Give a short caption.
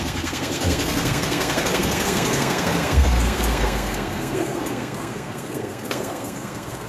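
Domestic pigeons cooing against a steady rushing noise.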